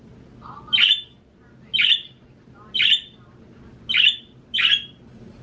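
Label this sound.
budgie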